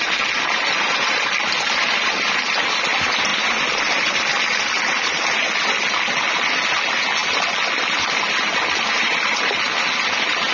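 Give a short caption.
A jet of water pouring into a river, gushing and splashing steadily with no let-up.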